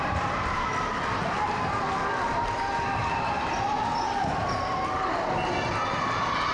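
Volleyball rally in a large gymnasium: the ball is struck and thuds a few times, echoing in the hall, over steady chatter and calls from the crowd and players.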